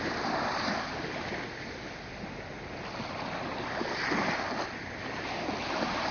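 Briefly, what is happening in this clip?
Small waves lapping and washing up onto a sandy beach: a steady hiss of surf.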